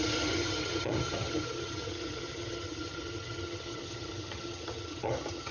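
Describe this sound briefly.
Soaked chickpeas tipped into a metal pressure cooker.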